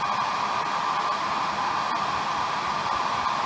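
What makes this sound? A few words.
hair dryer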